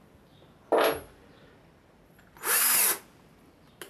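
Parkside 12 V cordless drill/driver running its motor and gearbox with a drill bit in the chuck and no load, in two short trigger squeezes of about half a second each, one about a second in and one near three seconds; each winds up and dies away. A couple of light clicks follow near the end.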